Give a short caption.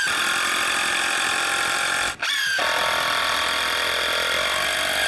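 DeWalt cordless drill driving screws into 2x4 lumber in three runs.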